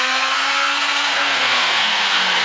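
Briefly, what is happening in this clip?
Loud dyno power run of a Lotus Elise S2 with a Honda engine conversion on a rolling road.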